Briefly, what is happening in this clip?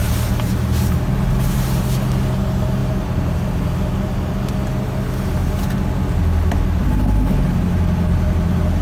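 Corvette C8's V8 engine idling, heard from inside the cabin.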